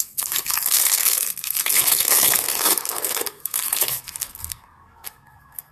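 Foil wrapper of a Panini Prizm football card pack being torn open and crinkled: a crackly rustling that starts just after the beginning, is loudest in the middle and stops a little before the end.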